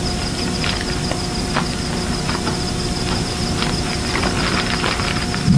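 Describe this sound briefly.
Night insects chirring steadily in a high, fast-pulsing trill.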